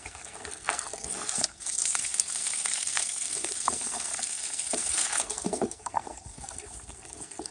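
Well water from a 100-watt submersible pump gushing out of a hose into a plastic basin. It gets louder and splashier through the middle, as the hose is lifted and the stream sprays out onto the ground, then settles back into the basin near the end.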